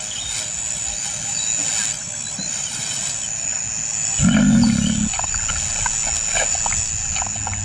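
Lion giving a low growl that lasts about a second, a little past halfway through. Softer scattered ticks follow it.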